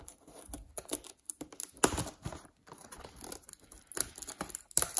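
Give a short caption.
Plastic shrink-wrap being torn and crumpled off a cardboard trading-card box by hand.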